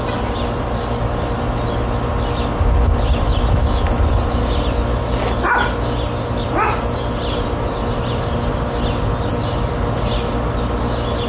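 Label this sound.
animal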